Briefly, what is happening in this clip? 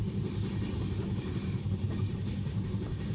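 Passenger train coach running at speed, heard from an open doorway: a loud, steady rumble of wheels on rails with a rushing hiss.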